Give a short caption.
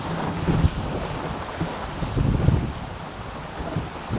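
Wind buffeting the microphone and water rushing past the hulls of a Taipan sport catamaran sailing fast through chop, with irregular thumps as the hulls hit the waves.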